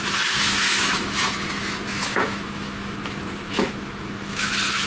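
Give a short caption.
Old cardboard valve box being handled and opened, with faint scraping and rustling of the card in clusters and a few light taps as the glass valve is slid out.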